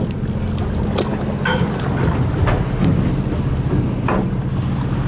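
Steady hum of a fishing boat's engine, with wind noise and a few sharp clicks and knocks of gear being handled.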